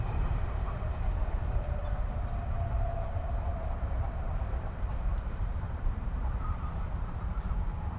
21:03 Berlin, Buch, Moorlinse - pond, wetland ambience
Deutschland